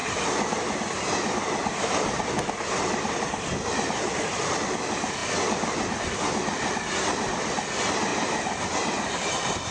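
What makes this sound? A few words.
train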